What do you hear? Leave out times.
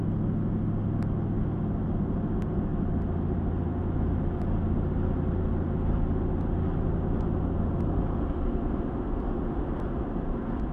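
Car engine and road noise heard from inside the cabin while driving.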